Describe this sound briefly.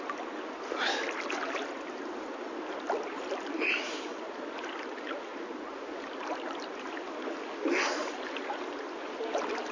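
River water sloshing and lapping close around a camera held at the surface by a swimmer.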